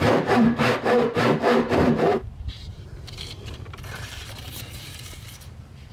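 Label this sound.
hand saw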